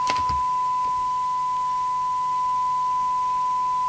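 A Midland 77-810 CB radio's loudspeaker playing a steady, pure test tone. The tone is the modulation of a 100 microvolt signal-generator signal, demodulated by the receiver. A brief faint noise comes just after the start.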